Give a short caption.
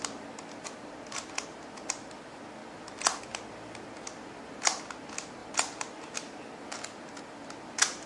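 Plastic pieces of a stickerless QiYi MoFangGe Master Pyraminx, a four-layer pyramid twisty puzzle, clicking as its layers are turned by hand: irregular sharp clicks, single or in quick clusters, with short pauses between turns.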